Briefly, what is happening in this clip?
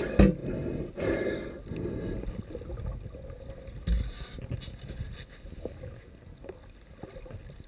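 Underwater sound of a metal sand scoop being worked into a sandy bottom, with irregular crunching and scraping.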